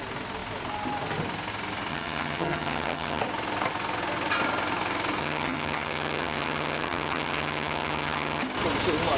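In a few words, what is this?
truck engine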